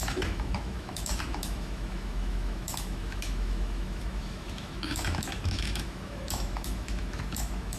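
Computer keyboard keystrokes and mouse clicks, tapped in small irregular clusters, over a low steady hum.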